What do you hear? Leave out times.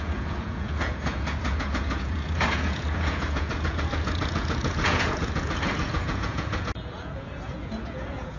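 Diesel engines of excavators running steadily while they break up shop fronts, with scattered knocks and crashes of debris. Vehicle horns toot several times, and a crowd of men talks throughout.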